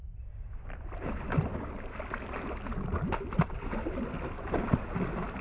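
Water splashing and sloshing beside the boat as a hooked fish is played and thrashes, irregular sharp splashes starting about half a second in.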